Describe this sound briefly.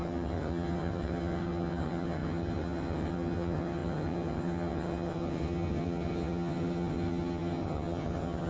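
Steady hum of a standing MRT train with its doors open, mostly its air-conditioning and onboard equipment.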